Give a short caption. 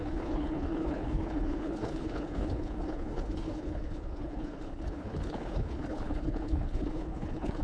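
Mountain bike being ridden over a rough surface: tyres rolling with a steady hum, frequent rattling clicks and knocks from the bike, and a low rumble of wind on the microphone.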